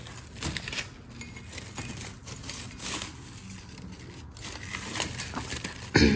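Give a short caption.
Rustling and crinkling of artificial roses' fabric petals and plastic leaves as the stems are handled and pushed into a porcelain vase, with scattered small clicks and taps.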